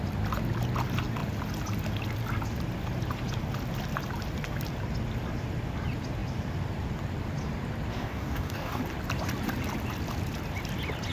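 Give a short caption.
Ducks dabbling and upending in shallow pond water, splashing.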